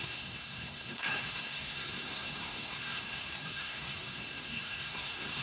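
Pancakes sizzling faintly on a griddle, with one sharp clack of the spatula on the griddle about a second in as a pancake is flipped.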